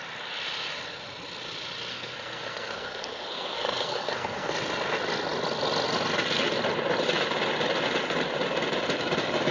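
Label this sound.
model aircraft engine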